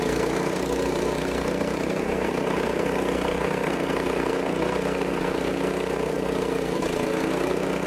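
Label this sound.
sawmill engine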